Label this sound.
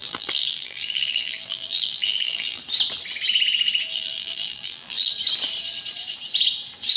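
bird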